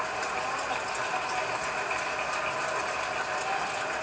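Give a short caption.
Crowd chatter with many camera shutters clicking rapidly and continuously.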